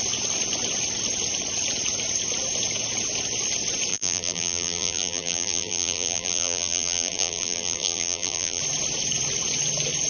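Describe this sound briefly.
Water trickling steadily in a small ditch over a steady high hiss.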